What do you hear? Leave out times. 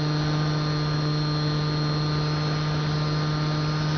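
Bixler 2 RC plane's brushless electric motor and pusher propeller running at steady speed, a steady whine heard from a camera riding on the plane.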